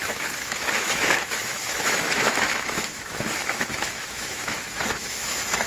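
Thin plastic trash bags rustling and crinkling continuously as they are pulled open and rummaged through by hand, with loose paper shuffling inside.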